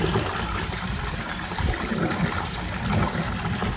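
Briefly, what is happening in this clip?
Water trickling and running steadily in a pool.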